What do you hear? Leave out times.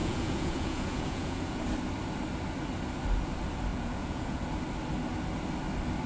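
Steady running noise of a moving passenger train, heard from inside the carriage.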